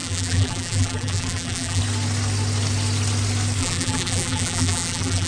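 Beef brisket searing in fat in a pot on the hob, a steady sizzle, over a steady low hum.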